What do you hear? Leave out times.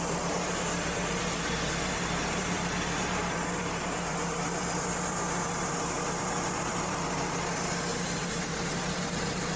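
Wood-Mizer LT35 portable bandsaw mill's engine running steadily.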